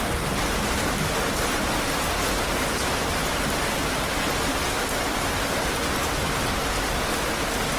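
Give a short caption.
Steady rain falling, a continuous hiss of drops on hard surfaces.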